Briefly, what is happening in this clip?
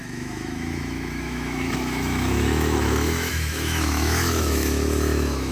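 Motorcycle engine pulling up a dirt slope, its note rising as it comes closer.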